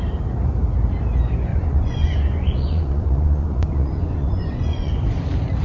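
Birds calling in the distance, a few short calls with one rising call near the middle, over a steady low rumble.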